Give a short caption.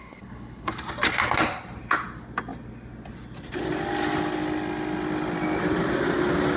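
A few clicks and knocks.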